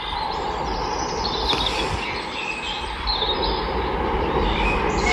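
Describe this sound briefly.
Songbirds chirping and singing over a faint steady background hum.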